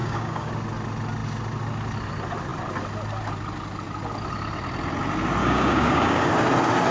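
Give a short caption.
Land Rover Discovery's engine running low and steady.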